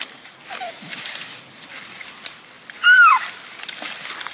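A dog gives one loud, high yelp that falls in pitch, about three seconds in, with a fainter short whine about a second in. Faint rustling and scuffing run under it.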